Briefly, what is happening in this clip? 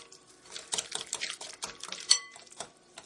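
Whisk beating flour into an egg-and-lemon batter in a glass bowl: fast, continuous clicking and tapping of the whisk against the glass.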